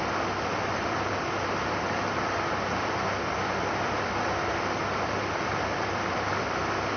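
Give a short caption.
Steady rushing noise with a low, even hum underneath, unchanging throughout.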